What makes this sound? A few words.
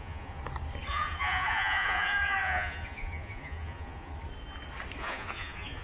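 rooster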